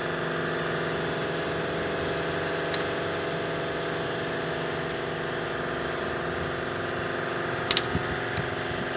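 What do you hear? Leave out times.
Steady machine hum of an engine or motor running.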